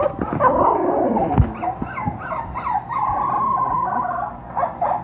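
Howling and whining cries, a run of wavering calls that slide up and down in pitch, with one long steady cry about three seconds in. A single short thump sounds about one and a half seconds in.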